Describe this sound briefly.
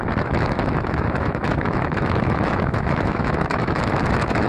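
Wind rushing and buffeting over the microphone from a car moving with its window open.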